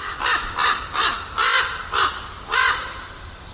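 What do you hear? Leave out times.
A crow cawing.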